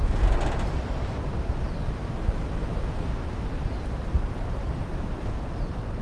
菜園溼地公園, Magong City - Wetland Park
In the Wetland Park, Traffic Sound, Birds singing, Forest
Zoom H6 +Rode NT4
23 October 2014, 11:16